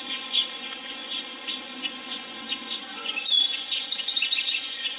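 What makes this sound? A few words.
birds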